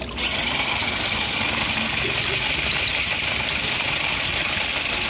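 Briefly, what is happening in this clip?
RC Land Rover D90 crawler's electric motor and drivetrain running with its wheels spinning in water, giving a steady spraying hiss.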